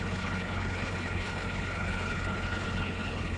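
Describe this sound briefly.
Komatsu FG25T forklift's engine running steadily, its pitch dropping and climbing back several times as it is throttled down and up.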